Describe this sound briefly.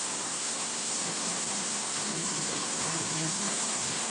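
Lionel O-gauge model trains running on steel track.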